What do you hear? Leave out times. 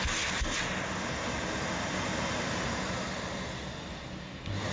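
Hoover Sensotronic System 3 cylinder vacuum cleaner running.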